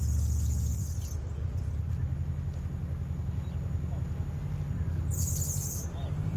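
Low, steady rumble of idling fire-apparatus diesel engines, with two short bursts of high hiss, one at the start and one about five seconds in.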